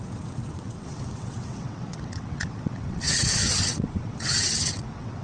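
A fishing reel ratcheting in two short bursts, each about half a second, a little over a second apart.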